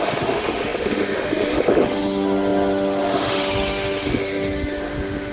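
Engine of a small motor craft speeding past, a steady drone that is clearest from about one and a half seconds in until near the end, over low wind rumble on the microphone.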